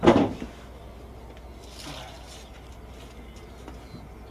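A single short thump about a quarter second in, then a faint rustle about two seconds in: a ground crewman handling the wheel chocks and red safety straps under an F-16's landing gear.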